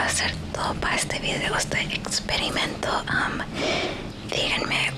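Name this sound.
plastic bag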